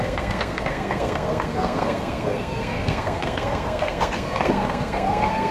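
Distant shouting and chatter from players and spectators, with a long drawn-out call near the end, over a steady wind rumble on the microphone.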